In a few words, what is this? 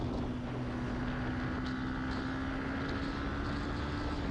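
motorcycle engine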